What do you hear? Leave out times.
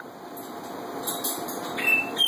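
Timneh African grey parrot whistling: a few short clicks.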